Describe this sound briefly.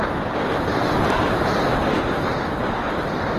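Airflow rushing over the onboard #16 keychain camera's microphone as the Wing Wing Z84 flying wing flies. It is a rough, even rush that swells and eases in long waves, with no clear steady motor tone standing out.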